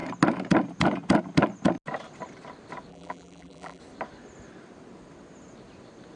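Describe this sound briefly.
Pestle pounding chillies into a paste in a stone mortar.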